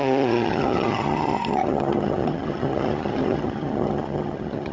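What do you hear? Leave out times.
RC helicopter in flight, heard from its own onboard camera: rough rotor and wind rush over the microphone.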